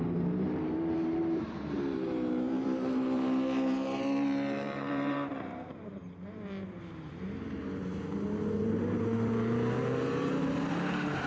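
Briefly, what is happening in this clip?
Peugeot 306's four-cylinder engine revving hard as the car accelerates through the gears, the pitch climbing and stepping down at each shift.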